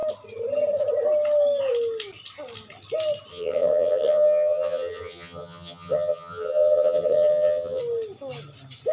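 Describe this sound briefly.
Barbary doves (white puter doves) cooing.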